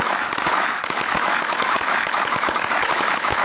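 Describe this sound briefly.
A 1000-count string of firecrackers going off: rapid, irregular bangs packed closely together in a continuous crackle with no pause.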